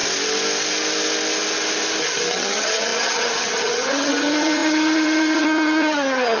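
High-speed Omniblend blender grinding dry pudding rice into fine flour: a loud motor whine over the hiss of the grains in the jar. The pitch dips and then climbs higher about four seconds in, and near the end the motor is switched off and winds down.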